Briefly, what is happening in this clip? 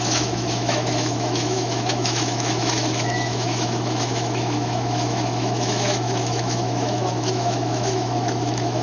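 Busy kitchen clatter: scattered clinks of dishes and metal utensils over a steady low mechanical hum.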